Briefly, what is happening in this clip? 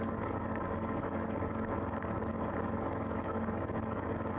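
Calidus gyroplane's engine running steadily at idle with the throttle closed, an even engine drone heard from inside the enclosed cockpit during an idle-power descent.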